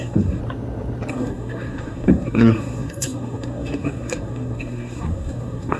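A person quietly chewing a piece of cheese, with a few brief mouth and lip sounds. The loudest come about two and a half seconds in.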